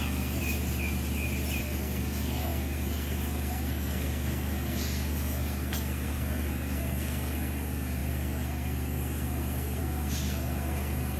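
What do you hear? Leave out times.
A motor running steadily with an even low hum.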